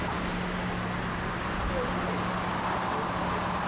Trieste. right next to the port
27/12/2009. 15:30. Coming to town. a man asks for the car plate.
Trieste, Italy